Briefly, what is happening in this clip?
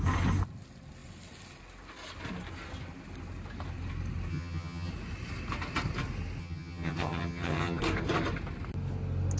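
JCB 3DX backhoe loader's diesel engine running under load while the backhoe digs.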